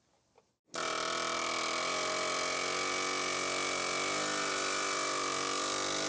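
Pneumatic air hammer starts about half a second in and hammers continuously with a loud, steady buzz, driving an old bushing out of a front control arm (A-frame).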